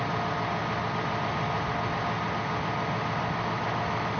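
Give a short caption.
John Deere 6150R tractor's six-cylinder diesel idling steadily, the engine still cold, with a steady whine over the engine note.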